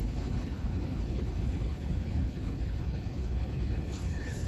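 Freight train of enclosed autorack cars rolling past, with a steady low rumble of steel wheels on rail. A thin, high wheel squeal comes in near the end.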